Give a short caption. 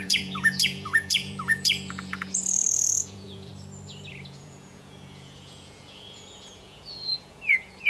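Small birds chirping: a quick run of sharp, steeply falling notes, a brief harsher call.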